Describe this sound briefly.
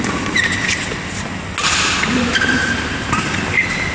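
Badminton doubles rally.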